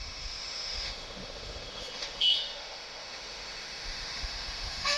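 Motorcycle riding in street traffic, with engine and road noise throughout. A short, loud beep like a vehicle horn sounds about two and a half seconds in, and another shorter beep comes just before the end.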